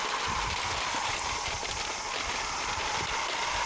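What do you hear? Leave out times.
Toy radio-controlled car's small electric motor whining steadily, with its plastic wheels and gears clicking and rattling over the ground.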